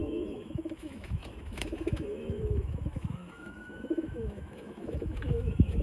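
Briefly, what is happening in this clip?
Domestic pigeons cooing over and over, a low, wavering warble from several birds overlapping.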